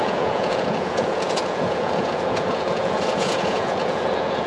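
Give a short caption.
Steady rumble of a car driving along, with road and tyre noise.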